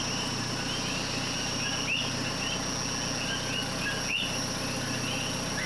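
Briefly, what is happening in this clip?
Common coquí frogs calling at night.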